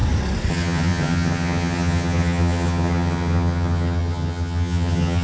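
Small sea waves washing against shoreline rocks, under a steady low rumble of wind on the microphone.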